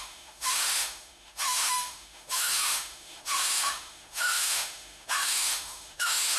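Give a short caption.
A large latex balloon being blown up by mouth.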